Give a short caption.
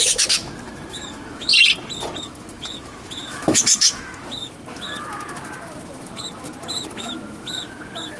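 Budgerigars at a clay-pot nest box.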